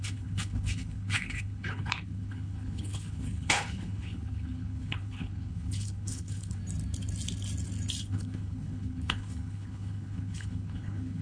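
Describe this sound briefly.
Small clicks, taps and scrapes of hands handling a small plastic colour pot and a bowl of slime glue.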